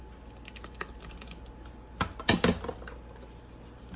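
Light clicks and a few knocks of kitchen utensils as thick blended corn is poured from a blender jar into a mixing bowl. A short cluster of knocks about two seconds in is the hand mixer tipping over onto the counter.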